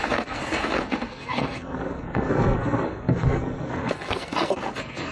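Inflatable Socker Boppers vinyl boxing pillows thumping and slapping in quick, irregular hits, several a second, with scuffing and shuffling underneath.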